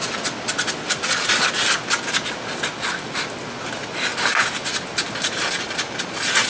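Stick stirring thick epoxy resin and walnut dust in a small paper cup: faint, irregular scraping and light ticks against the cup, with one sharper click a little past halfway.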